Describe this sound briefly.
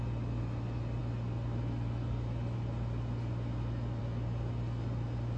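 Steady low machine hum with a faint even hiss, unchanging throughout.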